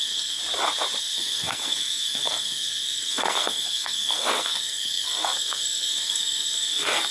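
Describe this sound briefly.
Forest insects droning in a steady, even high buzz, with many short crackles and rustles scattered throughout, as of movement through dry leaf litter.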